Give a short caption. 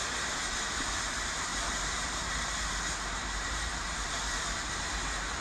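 Steady machine-like background hiss with a faint high whine.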